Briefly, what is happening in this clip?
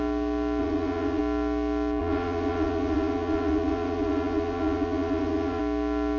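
GE two-level GTO-VVVF traction inverter and motor of an MBTA 1800-series car, picked up electrically with an inductor: a steady buzzing tone with many overtones, with a low hum beneath. The inverter is in synchronous 1-pulse mode with the train cruising at speed, so the pitch holds level.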